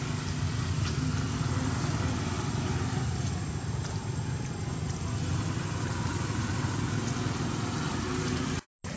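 Steady low rumble of an engine running nearby. The sound cuts out completely for a moment near the end.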